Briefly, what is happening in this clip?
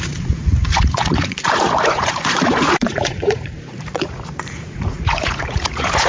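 Water splashing and sloshing in a plastic tub of bathwater as a baby monkey thrashes about in it, in repeated bursts.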